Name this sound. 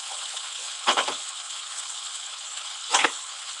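frying onions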